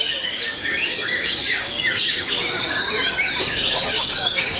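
White-rumped shamas (murai batu) singing, their rapid chirps and whistled sweeps overlapping continuously.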